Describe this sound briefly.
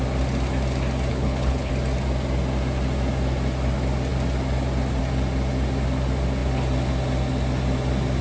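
JCB 16C-1 mini excavator's diesel engine running steadily while the boom and bucket are worked hydraulically.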